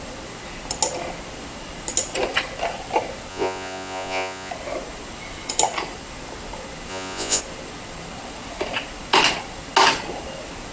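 Scattered single clicks of a computer mouse and keyboard, at irregular intervals a second or more apart, the two loudest close together near the end.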